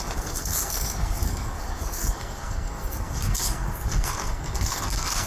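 Lay's potato chip bags crinkling in irregular bursts as hands dig into them, with chips being crunched, over a steady low rumble.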